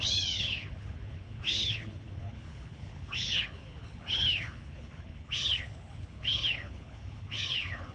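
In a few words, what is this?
kitten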